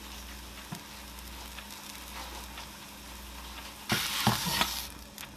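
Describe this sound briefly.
Spinach batter sizzling in a lightly oiled frying pan on a gas hob.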